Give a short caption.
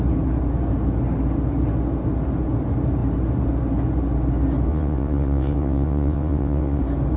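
Cabin noise of a Boeing 737-800 on approach: the steady drone of its CFM56-7B turbofan engines and airflow, with a low hum underneath.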